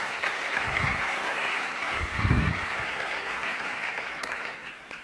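Audience applauding in a large hall, a steady patter that swells a little in the middle and dies away near the end.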